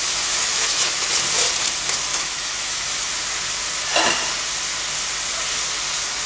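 Pan of balsamic, white wine and cherry-tomato sauce sizzling steadily as it reduces, with a brief crackle early on and a short clatter about halfway through.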